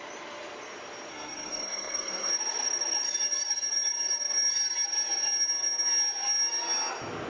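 FS E.652 electric locomotive hauling a freight train through a station, growing louder as it comes close, with a high steady squeal over the running noise. Near the end the sound cuts abruptly to a lower rumble.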